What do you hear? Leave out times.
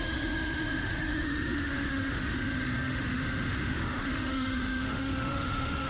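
FPV quadcopter's brushless motors and propellers whining, the pitch gliding up and down with the throttle, over a rush of wind and prop wash.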